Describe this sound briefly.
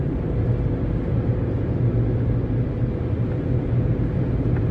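Steady road and engine noise of a car driving on a highway, heard from inside the cabin, mostly a low rumble and hum.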